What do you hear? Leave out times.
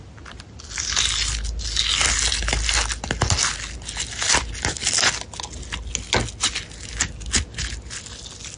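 Fingers squeezing and pulling apart a clump of clear slime packed with iridescent glitter flakes.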